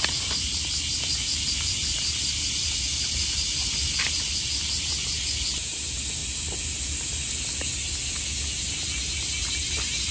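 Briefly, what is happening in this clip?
A steady, high-pitched chorus of insects with a fine pulsing texture, over a low outdoor rumble.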